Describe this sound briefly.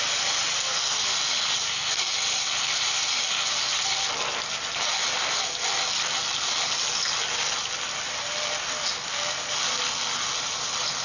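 Water jets from a hose spraying and splashing onto a 120mm computer fan, a steady hiss with no breaks.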